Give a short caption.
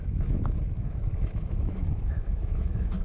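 Steady low rumble of wind buffeting the microphone of a rider's action camera while riding a mountain bike over sandstone slickrock, mixed with the rolling noise of the bike.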